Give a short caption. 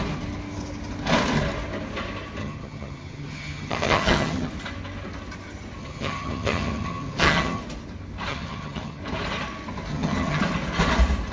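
Diesel engine of a scrap-yard material handler running steadily while its grapple crushes and tears into the body of an armored truck.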